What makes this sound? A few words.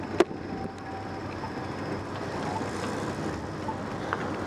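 traffic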